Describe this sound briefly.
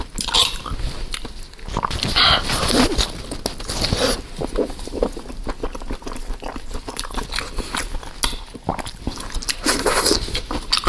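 Close-miked eating of spice-coated shellfish: shells cracking and tearing by hand, with wet chewing and lip smacking. The crackles come irregularly and closely spaced.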